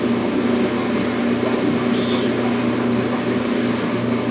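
Shower drain bubbling and sputtering as the washing machine's drain water and suds back up into it, over a steady low hum.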